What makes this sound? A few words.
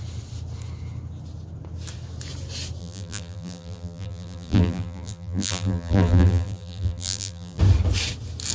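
duct tape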